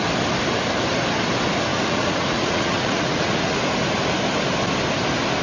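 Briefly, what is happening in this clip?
Wide cascading waterfall, white water pouring over broad rock ledges, rushing loud and steady.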